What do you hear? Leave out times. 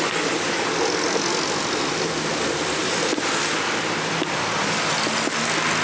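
Steady rush of wind and road noise from riding a bicycle along a street, with passing cars' engines humming underneath.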